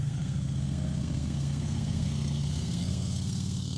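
Engines of large touring motorcycles running steadily at low speed as they roll past, a continuous low drone.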